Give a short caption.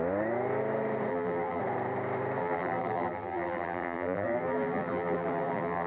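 Stihl FS 55 brushcutter's small two-stroke engine running under load while its nylon line head cuts grass.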